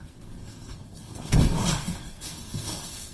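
A large cardboard box being opened and a plastic-wrapped goalie blocker lifted out: quiet rustling of cardboard and plastic, with a single sharp thump a little under one and a half seconds in.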